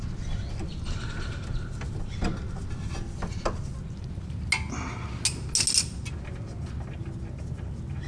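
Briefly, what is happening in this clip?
Metal tools clinking while a ratchet and extension back out the 8 mm Allen-head bolt of a power steering line clamp.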